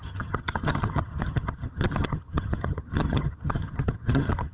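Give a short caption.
Footsteps crunching along a path, an unbroken run of sharp, irregular crunches and clicks.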